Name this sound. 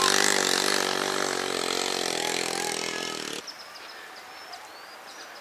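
vehicle engine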